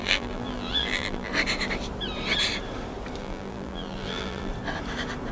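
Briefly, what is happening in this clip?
A woman gasping and panting for breath, a series of short labored breaths spread unevenly through the moment. Faint short wavering high chirps sound in the background.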